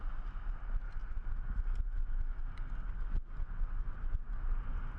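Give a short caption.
Wind and road noise on a bicycle-mounted GoPro camera while riding: a steady rumble and hiss, with scattered sharp knocks as the camera jolts over bumps.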